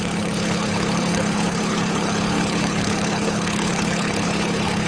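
Small petrol engine of a portable drilling rig running steadily at an even, unchanging speed, a constant low hum.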